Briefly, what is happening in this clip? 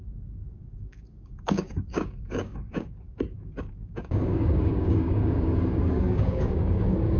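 A run of sharp clicks.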